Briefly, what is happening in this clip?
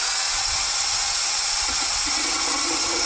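Makita DPB184 18V cordless brushless sub-compact band saw cutting rusty steel angle iron, running with a steady high whine.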